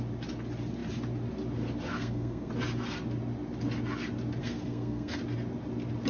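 Kitchen knife cutting raw chicken thighs into cubes on a cutting board: sharp irregular knocks, roughly one a second, over a steady low hum.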